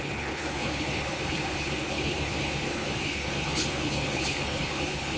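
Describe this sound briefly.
Jarraff tree trimmer running steadily, its diesel engine and hydraulics droning with a steady whine, while the boom-mounted saw works in the tree limbs. Short sharp cracks come now and then, several times over the stretch.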